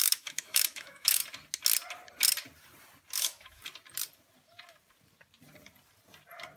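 Ratchet wrench clicking in short strokes about every half second for around four seconds, tightening the hydraulic timing-chain tensioner into a BMW N45 engine.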